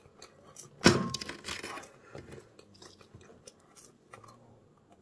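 A bite into a crunchy snack about a second in, followed by crunchy chewing that fades over the next couple of seconds.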